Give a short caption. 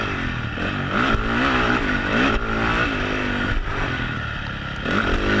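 Honda CRF450 motocross bike's single-cylinder four-stroke engine, through a Yoshimura twin exhaust, revving hard and dropping off again and again as the rider accelerates and shuts off around a dirt track. It is heard close up from the bike, with scattered knocks and clatter over bumps.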